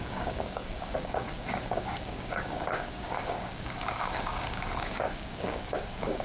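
Yorkshire terrier playing with a toy: faint, irregular clicks and taps, a few each second.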